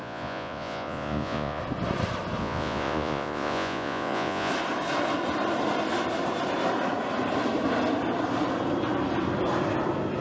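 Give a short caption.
Cessna 680 Citation Sovereign business jet's twin Pratt & Whitney Canada PW306C turbofans on a low flyover.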